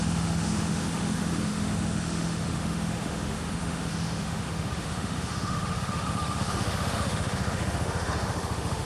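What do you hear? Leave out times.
Motor vehicle engine running steadily in the background, fading slowly.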